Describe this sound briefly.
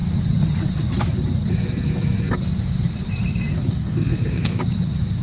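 Outdoor ambience: a steady high-pitched insect drone over a low rumble.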